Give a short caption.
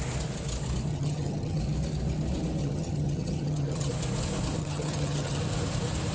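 Chrysler 318 industrial V8 of a 1975 White 5542 combine cold-starting at about freezing.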